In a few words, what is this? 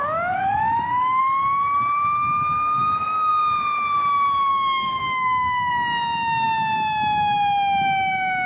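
siren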